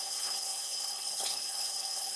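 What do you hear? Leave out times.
Steady hiss of a lit gas stove burner.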